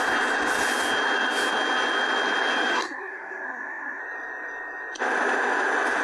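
Static hiss from the Prunus J-15's speaker on the AM (medium wave) band, tuned between stations, with a faint steady high whistle. The hiss cuts out abruptly about two and a half seconds in and comes back about two seconds later.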